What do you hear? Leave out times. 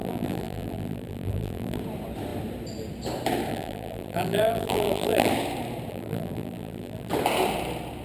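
Squash rally in a hall.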